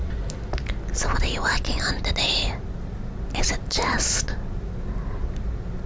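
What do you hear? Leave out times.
A woman whispering in short phrases with pauses between them.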